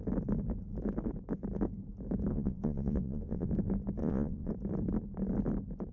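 Riding noise picked up by a camera mounted on a road bicycle: a steady rumble of tyres and wind, with many quick rattling knocks as the bike goes over rough tarmac. It fades out near the end.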